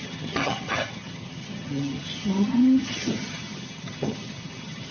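Whole chicken sizzling in a frying pan of pineapple-juice marinade, with a few sharp clicks as tongs knock against the pan while turning it.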